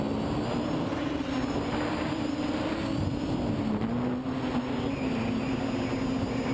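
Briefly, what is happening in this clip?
Electric motors and propellers of an FPV quadcopter heard from its onboard camera: a steady buzzing hum whose pitch wavers and dips as the throttle changes, with a faint high whine above it and rushing air.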